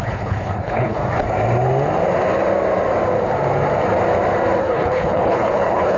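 4x4 SUV engine held at high revs under load, its pitch wavering, while the wheels spin in deep mud: the vehicle is stuck and churning mud. There is one short knock about one and a half seconds in.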